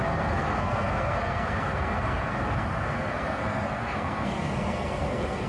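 NGT8D low-floor articulated tram running away around a curve, its rolling noise slowly fading. About four seconds in, it gives way to general street traffic noise.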